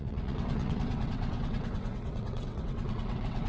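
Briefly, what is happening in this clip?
Briggs & Stratton petrol generator engine running rough, which the owner takes for a fuel issue: the engine starving of fuel, from the carburettor or a blockage.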